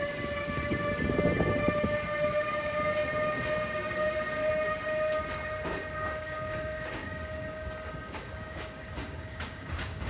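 A Siemens Vectron electric locomotive hauling a freight train of open wagons passes, with a steady high whine that rises slightly in pitch. A rumble is loudest about one and a half seconds in. Wheel clicks over the rail joints come more often in the second half.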